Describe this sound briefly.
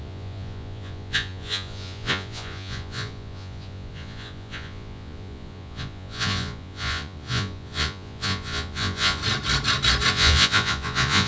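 Junior hacksaw with a steel blade cutting into the front of an eGPU enclosure. A few light scrapes start the cut.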